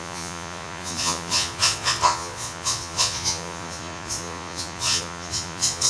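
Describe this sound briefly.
Chopsticks clicking and scraping against plastic bowls in irregular, quick clicks while food is eaten from them, over a steady low hum.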